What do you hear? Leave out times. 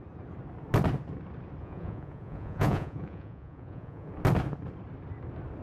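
Daytime aerial firework shells bursting overhead.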